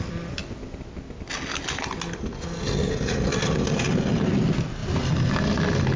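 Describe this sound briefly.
Blue painter's tape being peeled off a countertop edge and crumpled, an irregular crackling and tearing with many small clicks.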